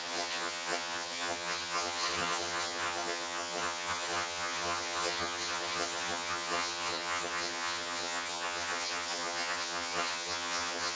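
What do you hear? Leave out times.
Steady rain, a dense, even hiss of drops with a few louder single drops now and then.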